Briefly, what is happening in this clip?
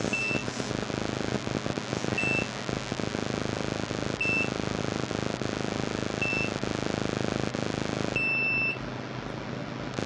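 Wireless automatic hair curler beeping during its timed curl.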